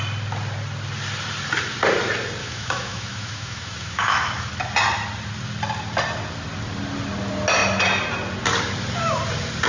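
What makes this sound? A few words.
wok stirring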